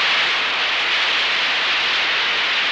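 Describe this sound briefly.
Heavy rain falling, a steady hiss.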